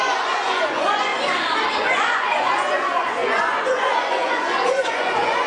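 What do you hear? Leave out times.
A hall full of children chattering at once, a steady din of many overlapping voices.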